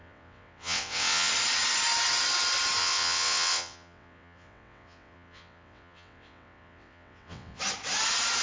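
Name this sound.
cordless screwdriver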